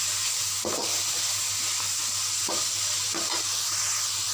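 Long beans with grated coconut sizzling in a metal wok as a metal spatula stirs them, the spatula scraping and knocking against the pan about four times.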